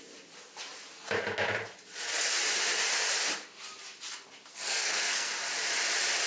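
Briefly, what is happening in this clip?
A car wheel and tire set down on a concrete floor with a knock.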